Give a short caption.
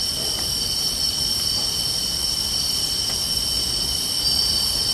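Crickets and other insects trilling steadily at several pitches, one of them in fast pulses. Faint scattered rustles and knocks of handling run underneath.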